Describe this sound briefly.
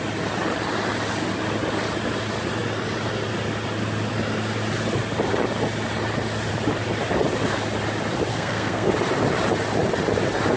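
Motorboat's outboard engine running steadily at speed under load, towing an inflatable tube, with a low constant hum beneath the rush of wake, spray and wind on the microphone.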